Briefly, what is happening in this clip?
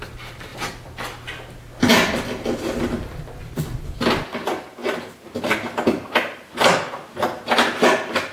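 Plastic knocks, clicks and rattles as a Ford F-250 towing mirror is lifted off the door and its wiring harness pulled up and out through the door.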